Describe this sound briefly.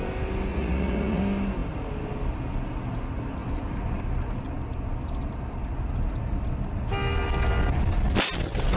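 Steady road and engine rumble of a car driving.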